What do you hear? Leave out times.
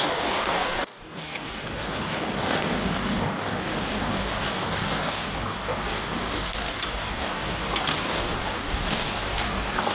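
Shallow river current rushing steadily around the wading angler, with scattered small clicks and knocks.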